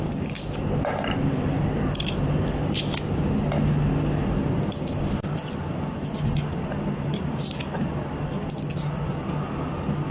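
Garlic being peeled with a kitchen knife over a plate: irregular small clicks and scrapes of the blade against the cloves and their papery skins, a few a second.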